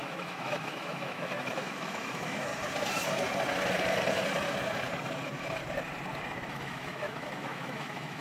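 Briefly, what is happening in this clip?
Electric-motor flexible-hose screw conveyor (grain suction machine) running under load, its spiral auger carrying grain up the hose and pouring it out.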